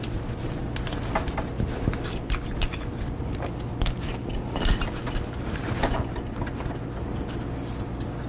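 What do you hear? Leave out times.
A small brush scrubbing the exposed side of a motorcycle brake caliper piston: a quiet, continuous scratchy rubbing made of many short strokes. This is cleaning dirt off a piston that has been pushed out so it can slide back in cleanly.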